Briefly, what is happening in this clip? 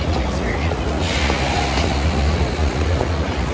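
Busy city street at night.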